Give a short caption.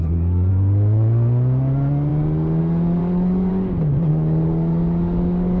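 Yamaha FZ1's inline-four engine idling steadily at a stop.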